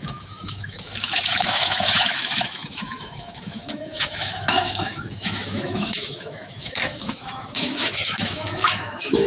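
Metal ladle stirring a pot of liquid kadhi in a metal kadai, clinking against the pan with liquid sloshing and scattered sharp clicks.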